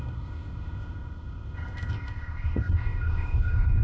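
A train passing a railroad crossing, its low rumble swelling louder over the last second or so. A set of steady high tones comes in about two seconds in.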